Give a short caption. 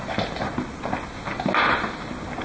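Kittens scrabbling over a fabric shoulder bag: irregular scratching and rustling of claws on the cloth and straps.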